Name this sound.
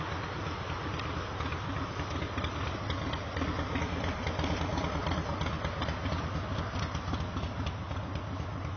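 vehicle engine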